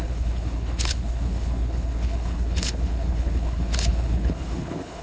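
Low, steady rumble of Union Pacific diesel locomotives approaching at the head of an intermodal train, with three short sharp clicks about two, three and a half, and nearly four seconds in.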